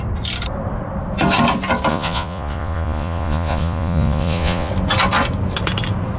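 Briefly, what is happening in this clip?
Ratcheting wrench clicking in quick runs, several times over, as nuts are worked off the rusty threaded rods of an ATV plow mount plate, with scattered metal clinks and knocks between the runs.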